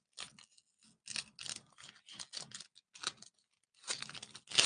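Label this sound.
foil wrapper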